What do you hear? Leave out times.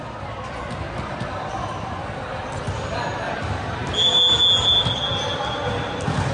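Indoor volleyball rally in a large, echoing sports hall.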